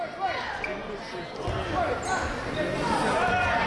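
Indoor basketball game sound on a hardwood court. A free throw goes up and misses, then players run the other way with the ball bouncing, under the chatter of spectators in the gym.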